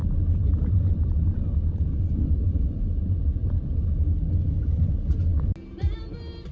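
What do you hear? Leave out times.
Car road noise heard from inside the cabin while driving: a loud, steady low rumble of engine and tyres.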